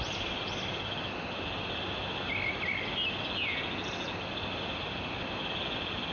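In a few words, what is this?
birds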